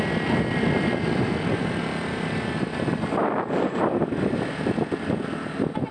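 Motorcycle running at road speed, heard from the seat, with wind rushing over the microphone. The noise is steady at first and grows more gusty and uneven from about halfway through.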